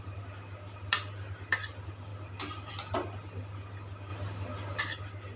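Metal spatula scooping fried rice out of a kadhai onto a steel plate: scraping with about six sharp metal clinks against the plate and pan, over a steady low hum.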